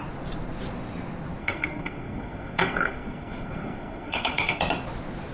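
Typing on a Klippe T R4 mechanical keyboard with stock Mauve switches, an aluminium plate and GMK keycaps. A few separate keystrokes come about one and a half and two and a half seconds in, then a quick run of about six keystrokes near the end.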